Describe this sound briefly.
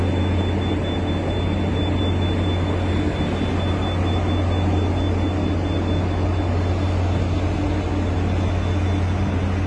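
Steady deep machinery drone on a warship's deck at sea.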